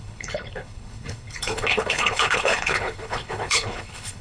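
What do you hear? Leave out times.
Light clinks and knocks of a drinking vessel being handled.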